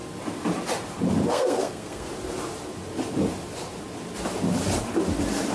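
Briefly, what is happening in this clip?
Handling noise of someone moving about and getting into winter clothing: rustling fabric and a jacket zipper, with several scattered knocks and clicks.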